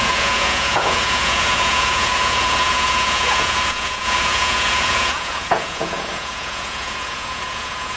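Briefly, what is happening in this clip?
Sawmill saw running steadily, with a constant whine and a loud hiss as the blade cuts through heavy ulin (Bornean ironwood) timber.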